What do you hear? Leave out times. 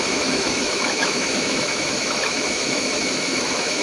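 Drill press running at 2430 RPM with a half-inch Forstner bit boring into soft, beetle-riddled wood: a steady high whine over the rasp of cutting.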